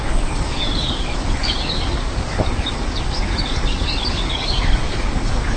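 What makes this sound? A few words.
birds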